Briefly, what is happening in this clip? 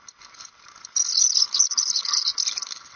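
Fast-forwarded workshop sound: a dense, rapid, high-pitched chittering of small clicks and scrapes with the low end cut away, which comes across as cricket-like.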